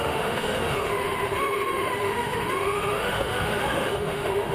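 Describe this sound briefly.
Radio-controlled truck's motor and gears whining as it drives.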